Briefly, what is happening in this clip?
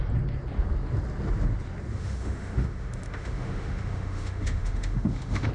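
Wind buffeting the microphone on an open boat deck, over a steady wash of sea and boat noise, with scattered sharp clicks.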